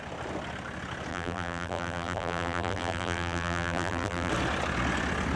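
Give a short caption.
Toyota LandCruiser 76 series V8 turbo-diesel 4WD driving on a loose gravel track.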